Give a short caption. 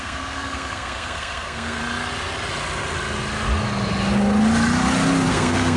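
Off-road 4x4's engine revving as it pushes through deep snow.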